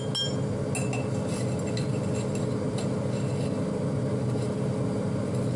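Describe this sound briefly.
A metal spoon clinks against a glass jar a few times while sugar is scooped out.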